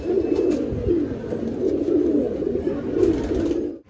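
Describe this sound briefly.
Domestic high-flyer pigeons cooing, many birds at once with overlapping coos.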